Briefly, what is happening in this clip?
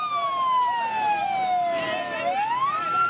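Emergency-vehicle siren wailing in a slow cycle: the tone sweeps up quickly.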